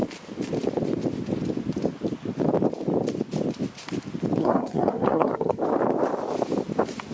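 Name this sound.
horse hooves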